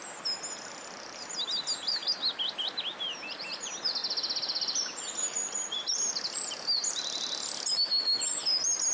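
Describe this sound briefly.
Songbirds singing continuously in high-pitched, overlapping phrases: rapid trills, quick chirps and buzzy notes, over a faint steady background hiss.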